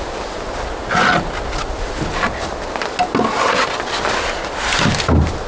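Wooden boards being handled: a handful of separate knocks and clacks as a board is picked up and moved, with a short rustle about a second in and a dull thud near the end as a board is set down.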